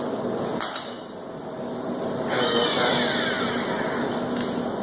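Motoman MH5L industrial robot arm's servo drives whining as the arm moves, with pitch sweeps that rise and fall as it speeds up and slows down, louder from about halfway through. A sharp click about a second in.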